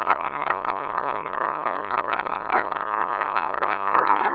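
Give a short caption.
Mountain bike descending a rocky dirt trail, heard from a camera mounted on the bike or rider: a continuous rough rumble and rattle of tyres on loose stones and the bike shaking over the ground.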